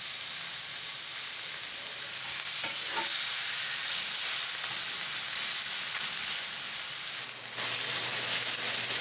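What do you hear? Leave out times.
Steaks searing in a hot cast-iron skillet greased with beef fat: a steady, dense sizzle of fat and juices frying.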